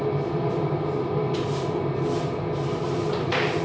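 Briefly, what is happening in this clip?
A steady mechanical hum, such as a kitchen appliance or fan running.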